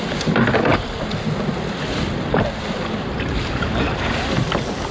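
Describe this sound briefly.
Wind buffeting the microphone over water lapping at a kayak hull, with a few short knocks.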